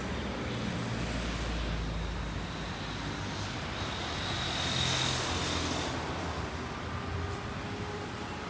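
Road traffic on a city street: a steady rumble of vehicle engines and tyres, with one vehicle passing more loudly about halfway through.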